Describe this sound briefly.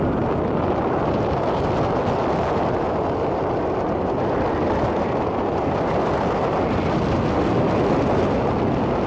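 Steady rush of wind on the microphone over a motorbike's running engine while riding at speed.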